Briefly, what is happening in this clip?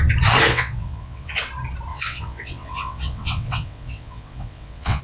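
Light clicks and ticks of a T-handle hex key turning screws by hand into a small two-stroke engine's crankcase, starting the screws before they are tightened.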